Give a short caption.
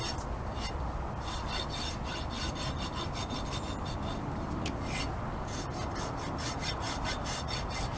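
Hoof rasp filing the edge of a horse's hoof wall in repeated scraping strokes, tidying off the ragged, crumbly bits.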